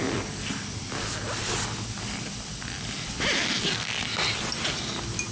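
Hands handling and fitting metal clutch release parts in a gearbox bell housing: rustling and scraping with a few sharp clicks, and a louder stretch of scraping a little past halfway.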